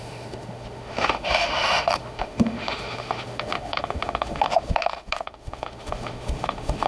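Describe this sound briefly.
Handling noise in an engine bay.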